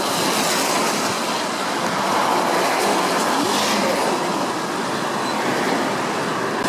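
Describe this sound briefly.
Steady road and traffic noise heard from inside a moving car in city traffic.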